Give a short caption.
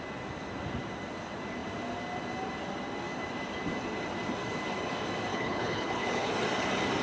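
Southern Class 377 Electrostar electric multiple unit running along the platform.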